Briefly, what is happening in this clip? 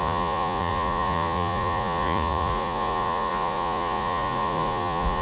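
Electric stand mixer running steadily with a scraper-edge beater, beating vanilla extract into Swiss meringue buttercream. It gives a constant motor whine over a low rumble that rises and falls slightly as the beater turns through the icing.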